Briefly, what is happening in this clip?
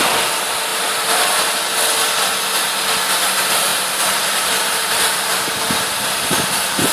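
Excavator's diesel engine running steadily at idle under a constant hiss.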